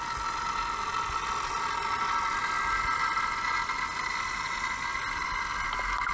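Vintage toy U-boat submarine's motor running underwater: a steady whine. A few sharp clicks come about six seconds in.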